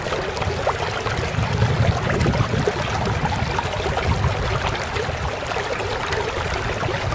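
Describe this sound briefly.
Steady rushing of flowing river water, a continuous even hiss with occasional low rumbles.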